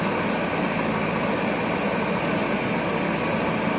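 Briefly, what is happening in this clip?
JCB 3DX backhoe loader's diesel engine running steadily under load as the backhoe arm digs into the hillside.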